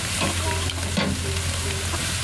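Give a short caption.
Whole marinated quail sizzling on a hot metal grill grate, a steady frying hiss with scattered sharp pops and clicks.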